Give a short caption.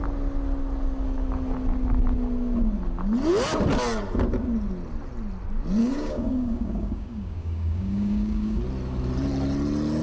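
A sports car's engine accelerating hard.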